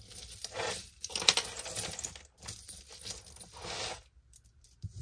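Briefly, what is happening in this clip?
Costume jewelry clinking and rattling as pieces are picked up and set down, in several bursts.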